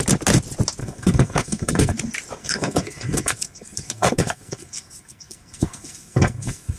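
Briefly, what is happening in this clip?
Irregular clicks, knocks and light rattles of hands and tools working on plastic parts under a car's bonnet, scattered through the whole stretch with no steady rhythm.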